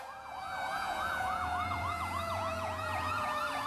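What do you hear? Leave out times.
Several fire engine sirens sounding at once as the trucks pass. Fast yelping warbles and slower wails rise and fall in pitch, all overlapping.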